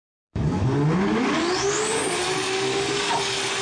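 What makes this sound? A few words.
motor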